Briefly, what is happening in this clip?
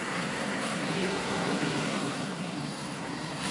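Road traffic going by.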